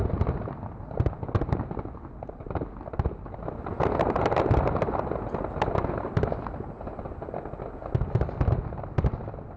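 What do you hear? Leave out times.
Fireworks display: aerial shells bursting in quick succession, deep booms overlapping with sharp pops and crackle.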